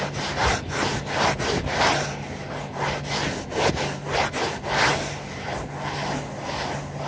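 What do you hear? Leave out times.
A cloth scrubbing the cream sofa's surface clean in quick, repeated rubbing strokes.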